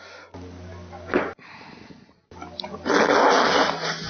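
Hands working convertible-top cloth along its stapled header seam: one sharp click about a second in, then about a second of rough rustling scrape near the end.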